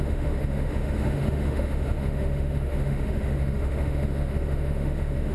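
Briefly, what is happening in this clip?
Rotax 912 four-cylinder engine and propeller of a Pipistrel Virus Short Wing 100 light aircraft running at a steady drone, heard from inside the cockpit during final approach and landing.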